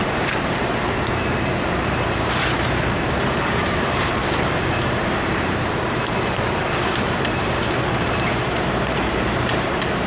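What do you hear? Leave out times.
Boat engine running steadily with a low drone, over an even wash of water and wind noise.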